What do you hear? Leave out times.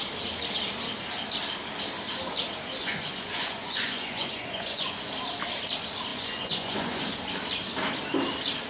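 Outdoor background of small birds calling: short high chirps repeat steadily throughout.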